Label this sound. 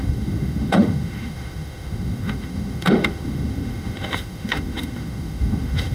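knock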